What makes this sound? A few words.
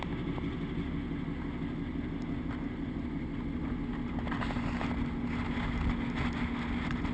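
ship engine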